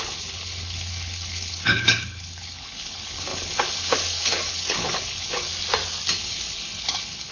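Cut vegetables sizzling in hot oil in a clay pot as potato pieces are tipped in and stirred with a steel ladle, which clinks and scrapes against the pot several times. The sizzle grows a little louder about three seconds in.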